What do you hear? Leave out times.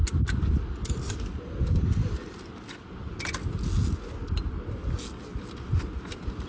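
Irregular metallic clinks and light knocks of hand tools being handled in the engine bay, as a wrench is taken up to remove the compression tester adapter.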